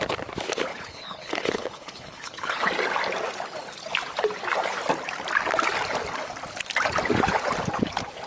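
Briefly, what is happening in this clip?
Kayak paddle strokes splashing and dripping water.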